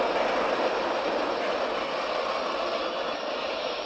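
Flames of a car fireball burning with a steady rushing noise that slowly fades.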